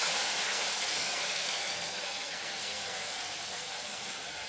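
Lentils frying with onions and spices in hot coconut oil in a kadai, a steady sizzle that is loudest at first and slowly dies down as the freshly added dal settles into the oil.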